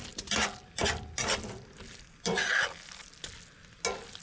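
Metal utensil scraping and stirring rice in a frying pan on a camp stove: about half a dozen irregular scrapes against the pan, the longest about two and a half seconds in, with a faint sizzle of frying between them.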